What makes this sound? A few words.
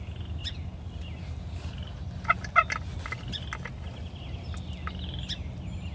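wild turkey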